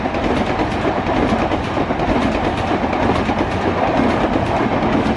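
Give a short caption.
Push-pull Rajdhani Express with WAP-7 electric locomotives at both ends passing at high speed.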